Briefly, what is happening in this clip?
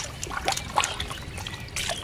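A fish caught on a bottle hook trap thrashing and splashing in shallow water.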